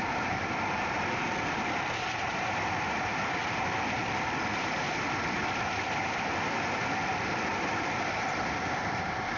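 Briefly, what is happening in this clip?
Bicycle coasting fast downhill.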